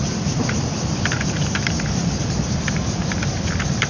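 Small scattered clicks and ticks from the plastic frame of a toy quadcopter being handled, over a steady low rumble and hiss.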